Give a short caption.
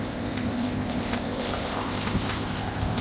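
Steady city street noise of road traffic, with a low steady hum throughout.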